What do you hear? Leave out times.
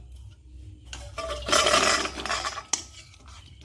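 Steel spatula scraping and knocking against a metal kadai as potato curry is scraped out into a steel serving bowl.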